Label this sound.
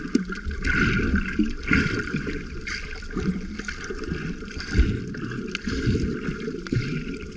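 underwater water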